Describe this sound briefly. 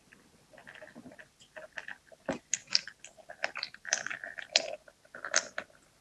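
Mostly near silence.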